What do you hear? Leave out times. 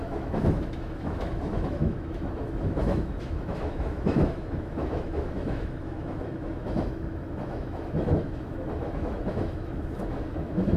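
Cabin running noise of a KiHa 110 series diesel railcar (KiHa 110-135) under way: the steady drone of its DMF14HZA diesel engine.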